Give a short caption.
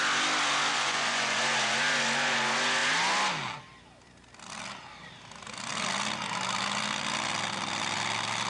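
Two-wheel-drive pulling truck's engine running hard under full throttle as it drags the sled, its note wavering up and down through the pull.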